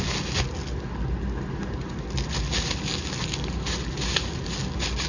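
Packaging crinkling and rustling as an item is handled and unwrapped: a run of short, irregular crinkles.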